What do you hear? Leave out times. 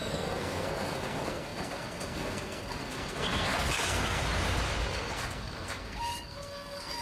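Covered hopper cars of a Norfolk Southern freight train rolling past, wheels rumbling and clattering over the rails, with a steady high-pitched squeal above.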